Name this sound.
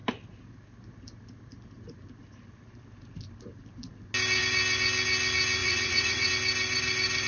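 router spindle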